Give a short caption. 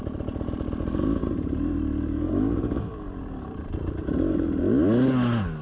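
Dirt bike engine revving up and down again and again as the throttle is worked hard on a steep hill climb.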